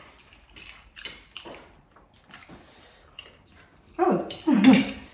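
Light clinks and scrapes of chopsticks and forks on plates during a meal. About four seconds in comes a short, loud vocal sound.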